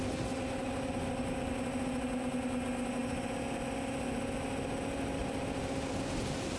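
Camone Infinity quadcopter's electric motors and propellers humming at a steady pitch, with wind rush over the airframe.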